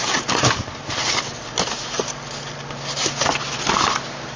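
Paper and plastic firework packaging rustling and crinkling as it is handled, in short irregular bursts, over a faint steady hum.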